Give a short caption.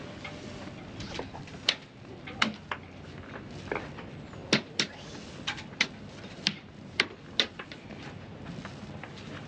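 A fabric sunshade and its line being handled and hoisted in a breeze: a steady rush of air with a dozen or so sharp, irregular snaps and knocks.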